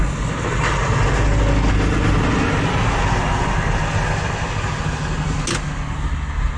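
A diesel semi truck driving slowly past, heard through the closed cab of a parked truck: its engine and tyre noise swell about one and a half seconds in and fade away over a steady low rumble. A single sharp click about five and a half seconds in.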